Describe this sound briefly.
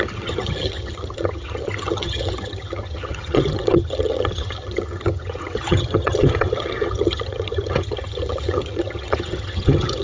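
Paddling a small boat on a river.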